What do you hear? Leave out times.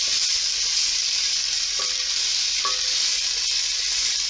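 Chopped red onions sizzling in hot vegetable oil in a nonstick pot, a steady hiss.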